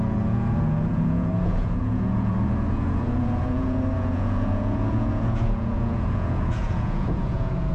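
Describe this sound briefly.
Ford Focus Mk2 race car's engine running hard on track, its pitch climbing and falling again and again as the revs rise and drop through gear changes.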